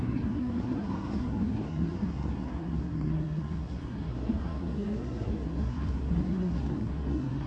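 Boat motor running steadily at trolling speed, with a low tone that holds and then shifts pitch every second or so, and wind on the microphone.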